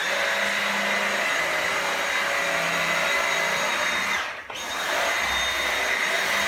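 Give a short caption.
Dyson cordless stick vacuum running with a steady high whine and hiss as its head is worked over pool table cloth.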